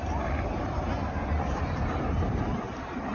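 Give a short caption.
Crowd chatter over the low rumble of a helicopter flying overhead.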